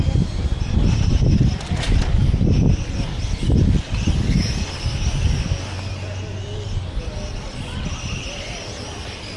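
Electric 1/10 M-chassis RC touring cars with 21.5-turn brushless motors whining as they race around the track, the pitch wavering up and down. Gusts of wind rumble on the microphone through the first half, then ease off.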